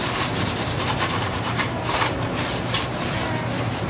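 A rag scrubbing and wiping the inside of a sheet-metal engine oil pan wet with degreaser, a fast scratchy rubbing of cloth on metal.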